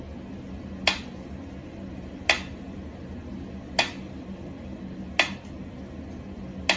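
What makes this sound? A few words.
metronome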